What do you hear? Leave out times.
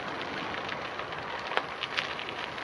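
Bicycle tyres rolling over a gravel path: a steady crunching crackle with many small, sharp clicks of grit and stones.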